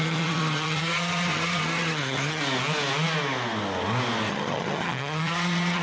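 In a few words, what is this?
chainsaw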